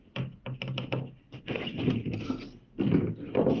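A few quick taps followed by a sliding, papery scrape: a picture card being pulled out of a wooden kamishibai frame to reveal the next illustration.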